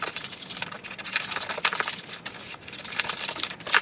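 Scissors cutting through paper: a run of faint, crisp snips mixed with paper rustling.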